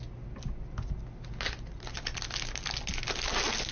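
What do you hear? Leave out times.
Trading-card pack's foil wrapper crinkling and tearing as it is ripped open.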